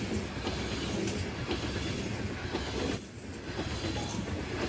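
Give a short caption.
BNSF coal train's gondola cars rolling past at a grade crossing: a continuous low rumble of steel wheels on rail, with frequent wheel clacks.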